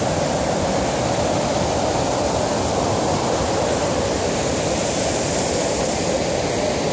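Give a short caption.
White water of a mountain stream rushing down a rocky waterfall.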